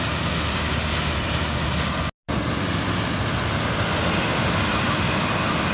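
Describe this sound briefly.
Self-propelled corn harvester running steadily in the field, its engine and machinery making a dense, even noise.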